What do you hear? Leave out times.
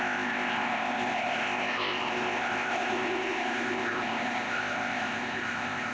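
Small engine of a tea harvester running steadily.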